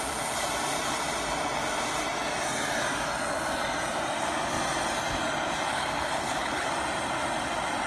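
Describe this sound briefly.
Propane torch burning with a loud, steady hiss as it heats a copper bus-bar soldering tip. It starts suddenly with a sharp click and cuts off abruptly.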